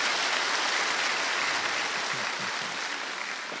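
Studio audience applauding: a dense, steady clapping that eases slightly near the end.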